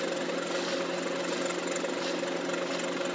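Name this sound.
engine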